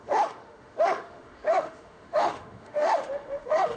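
German Shepherd barking at the helper in a protection exercise: six sharp barks at an even pace, about one every two-thirds of a second.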